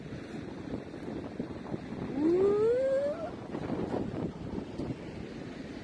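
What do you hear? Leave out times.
Wind buffeting the microphone with surf washing in the background.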